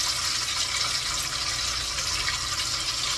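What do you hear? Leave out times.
Hot oil sizzling in a skillet, first around frying chicken wingettes.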